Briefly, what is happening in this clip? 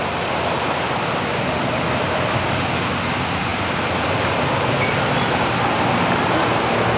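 Small go-kart engines running as karts lap the track.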